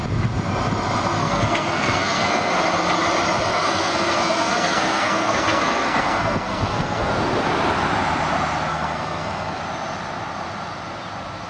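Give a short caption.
Bombardier Flexity 2 light-rail tram passing close by.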